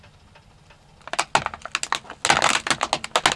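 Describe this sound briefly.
Thin plastic face masks cracking and crunching under a car tyre.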